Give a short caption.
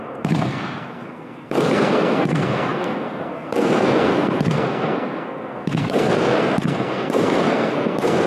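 A 29-shot, 500-gram consumer firework cake firing shot after shot.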